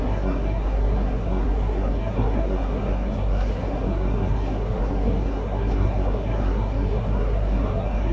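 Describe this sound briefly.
Steady running rumble of a Yamagata Shinkansen Tsubasa train, heard from inside the passenger cabin.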